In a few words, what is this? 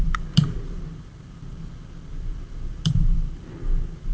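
computer mouse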